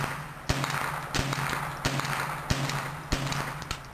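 An AR-15 rifle with a CMMG .22 LR conversion bolt fires semi-automatic shots in steady succession, about six of them, roughly one every two-thirds of a second. Each sharp crack trails off in a short echo.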